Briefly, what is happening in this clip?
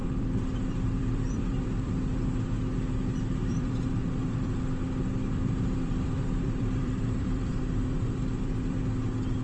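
Combine harvester's diesel engine running at a constant speed, a steady hum that holds one pitch with no revving or breaks.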